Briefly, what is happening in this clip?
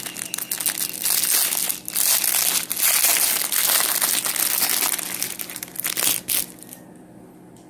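Plastic wrapping crinkling and rustling in dense crackly bursts as a small clear Kinder Joy toy packet is handled and opened.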